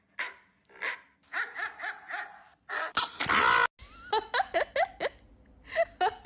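A chihuahua's short growls and barks, then a loud burst about halfway, followed by a woman's high-pitched laughter in quick runs.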